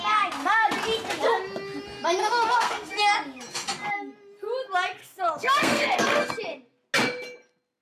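Children shrieking and exclaiming excitedly, then a single sharp clink with a short ring about seven seconds in: a glass hitting something without breaking.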